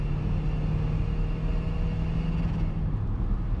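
Seat Ibiza 6J 105 hp TDI four-cylinder turbodiesel, on a remapped ECU, held at high revs under hard acceleration, heard from inside the cabin. Its steady engine note drops away about three seconds in.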